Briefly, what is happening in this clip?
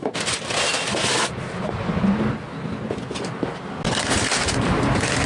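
Dry yufka pastry sheets crinkling and rustling as a knife cuts through the rolled börek and the pieces are pressed into a plastic box.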